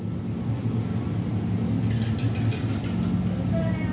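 Steady low machine hum, the background drone of a convenience store, with a few faint ticks about two seconds in.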